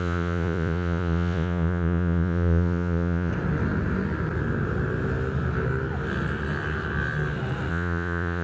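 Engines of small children's motocross bikes running on the track, a steady buzz whose pitch rises and falls gently as the riders work the throttle.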